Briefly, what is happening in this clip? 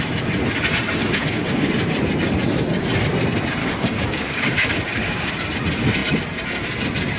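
Bicycle rolling over street paving.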